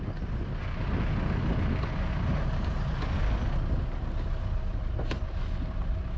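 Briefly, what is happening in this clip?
Motorhome on the move: steady engine and road noise.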